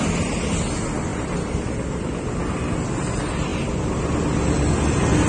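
Steady rumbling noise of wind buffeting the microphone, with a low hum underneath, growing a little louder toward the end.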